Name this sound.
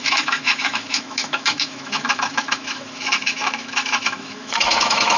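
belt sander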